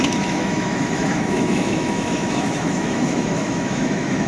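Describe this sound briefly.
Steady hum and hiss of a double-deck regional train standing at an underground platform.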